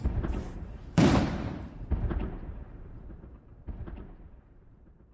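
A firework rocket bursting with a single loud bang about half a second in, echoing and dying away over the next second or two, followed by a few faint pops and crackles.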